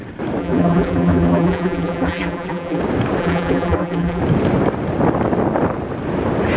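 Wind rushing over the microphone of a camera carried by a skier heading downhill at speed, mixed with the hiss and scrape of skis on snow. The noise jumps louder about half a second in and stays loud.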